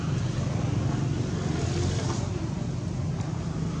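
Steady low motor rumble under a hiss of background noise.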